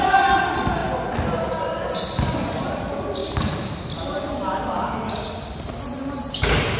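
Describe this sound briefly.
Basketball game: the ball bouncing and striking on the court in occasional sharp thuds, with players' voices calling and chattering throughout.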